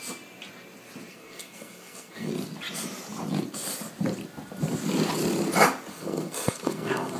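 A French bulldog and a Boston terrier puppy play-fighting: low growls and breathing noises in irregular bursts, loudest about five and a half seconds in.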